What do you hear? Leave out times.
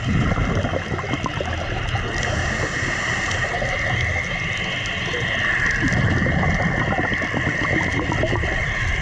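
Underwater sound picked up by a diver's camera.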